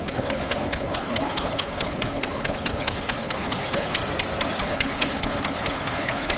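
Vendeuvre threshing machine running, belt-driven by a Bruneau stationary engine: a steady mechanical hum with a rapid, even clicking about five times a second.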